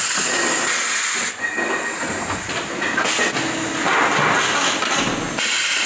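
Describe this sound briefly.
Factory floor noise in a small-motor plant: a hiss that is strongest in the highs, with scattered clicks and knocks of metal motor parts being handled. The mix changes abruptly several times.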